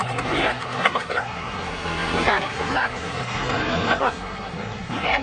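A motor vehicle's engine running with a low, steady rumble from about half a second in until about four and a half seconds in, under people talking.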